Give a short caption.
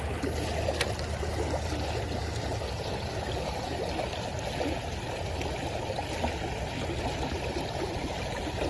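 Shallow creek water flowing steadily over a rocky riffle.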